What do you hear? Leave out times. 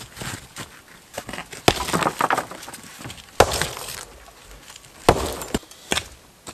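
Irregular knocks and scrapes of hand work in an earth pit: rocks clunking against each other as they are set in place, and a small pick chopping into soil.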